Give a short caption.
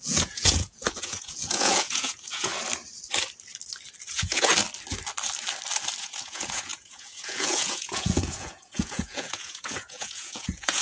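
Plastic packaging bags crinkling and rustling in irregular bursts as packed parts are handled, with a few dull knocks.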